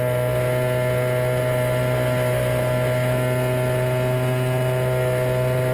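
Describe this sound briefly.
Onboard sound of a radio-controlled Extra 260 model plane's motor and propeller running at a steady high throttle.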